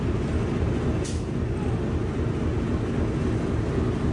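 CC 201 diesel-electric locomotive idling at a standstill, a steady low rumble, with a short hiss of released air from the train's air system about a second in.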